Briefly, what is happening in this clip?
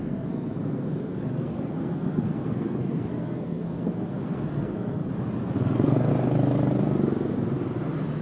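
City street traffic, mostly motorbikes and scooters, running steadily.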